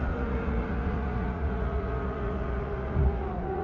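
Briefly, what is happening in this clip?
McLaren 570S Spider's twin-turbo V8 pulling hard in a tunnel.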